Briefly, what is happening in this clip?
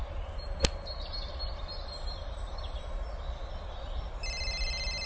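Outdoor ambience: birds chirping over a steady low rumble of wind.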